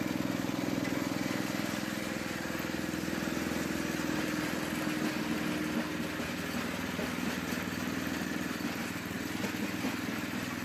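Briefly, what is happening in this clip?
Toro 521 snowblower's 5 hp Tecumseh engine running steadily while the newly adjusted auger drive engagement is tried out.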